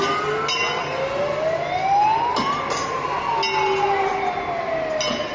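Fire-truck wail siren rising slowly for about three seconds and then falling, while the truck's hand bell is struck several times.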